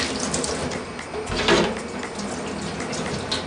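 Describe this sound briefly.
Water from a kitchen tap running and splashing into a stainless-steel sink while a knife and cutting board are rinsed, with a few louder surges of splashing.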